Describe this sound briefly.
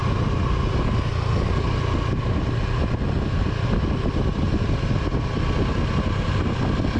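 A vehicle's engine running steadily while under way, with wind rumbling on the microphone.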